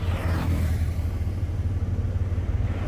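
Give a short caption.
Auto-rickshaw's small engine running steadily with a dense, fast low rumble.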